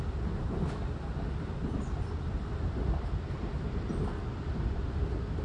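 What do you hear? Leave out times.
Taiwan Railway EMU900 electric multiple unit running at speed, heard from inside the car: a steady rumble of wheels on rail, with a few faint clicks.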